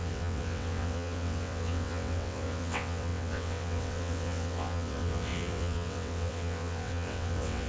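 Honeybees buzzing steadily as they fly around a colony's exposed comb in an opened wall cavity. The colony is weak, with no brood, and disturbed by the cut-out. A faint tap sounds about a third of the way in.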